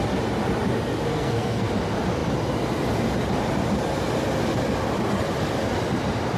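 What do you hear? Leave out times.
JR E231-500 series electric commuter train pulling out and accelerating past: a rumble of wheels on rail under a whine from its traction motors that rises slowly in pitch as it gathers speed.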